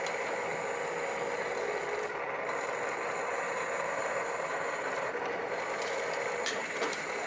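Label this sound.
plastic parts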